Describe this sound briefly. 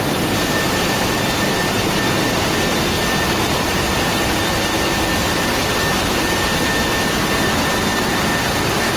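Ship's engine-room machinery, with the main diesel engine running: a loud, steady mechanical din that does not change, with a thin, steady high tone over it.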